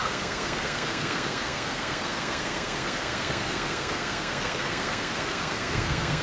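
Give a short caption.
A steady, even hiss of outdoor background noise.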